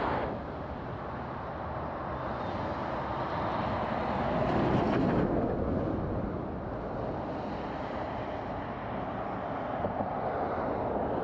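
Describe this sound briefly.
Motorway traffic noise: a continuous stream of lorries and cars passing, tyre and engine noise swelling and easing as vehicles go by.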